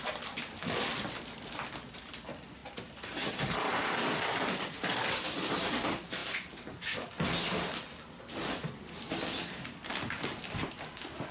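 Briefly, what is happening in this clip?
Plastic stretch wrap film pulled taut off a hand-held roll and wound around a cardboard shipping box: an irregular, on-and-off rustling crackle of the stretching film.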